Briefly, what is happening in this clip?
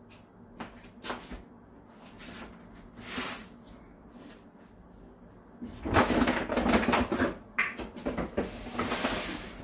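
Intermittent handling noises: rustling of a plastic bag and light knocks and clatter of objects set down on the floor.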